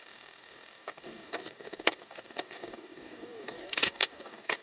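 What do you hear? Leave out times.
Irregular clicks, taps and light knocks of objects being handled.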